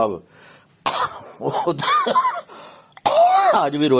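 A man coughing and clearing his throat, two harsh bouts about a second in and again just after three seconds, mixed with bits of voiced speech.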